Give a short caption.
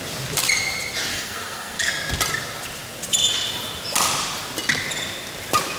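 A long badminton rally: sharp hits of rackets on the shuttlecock and shoes squeaking on the court floor.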